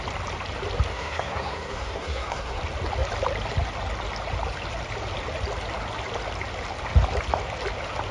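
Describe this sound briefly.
Shallow stream running fast over rocks, a steady rush of water with many small splashes and gurgles through it.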